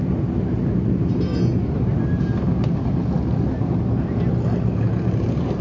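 Steady low rumble of racetrack paddock background noise, with a few faint light clicks.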